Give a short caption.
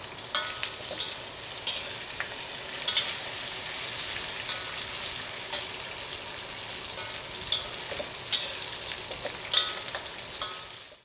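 Cubed pork belly sizzling in hot oil in an iron wok with scallion and ginger, being browned until golden and turned with a wok spatula.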